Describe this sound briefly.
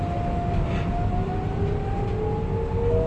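Double-deck electric train's VVVF traction inverter whining as the train pulls away and accelerates.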